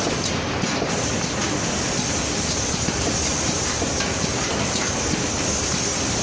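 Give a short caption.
Automatic cartoning machine running while it packs glazed curd snack bars one to a carton: a steady, dense mechanical clatter from its conveyor and carton mechanism.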